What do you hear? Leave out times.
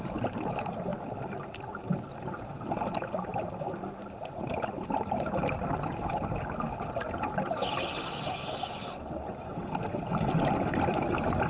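Scuba regulator breathing heard underwater.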